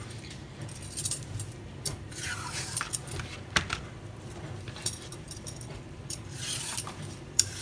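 A metal Y-shaped vegetable peeler scraping strips of skin off a courgette in a few long strokes, with light metallic clinks. There is a sharp click about three and a half seconds in and another near the end.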